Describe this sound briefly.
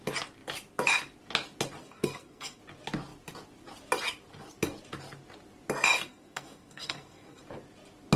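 Metal spoon scraping and clinking against a ceramic bowl in short, repeated strokes as banana is mashed.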